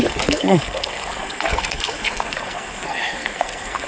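Shallow river water flowing and lapping around wading legs, with a few short splashes in the first two seconds as a lampam (river barb) is held at the water's surface.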